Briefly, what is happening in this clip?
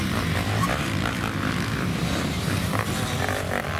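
Several enduro motorcycles racing on a sand track, their engines revving up and down and overlapping as riders accelerate, shift and brake through the climbs and corners.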